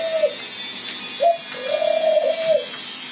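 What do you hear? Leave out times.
A dove cooing over and over.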